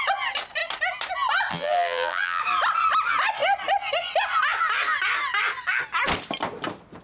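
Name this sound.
laughter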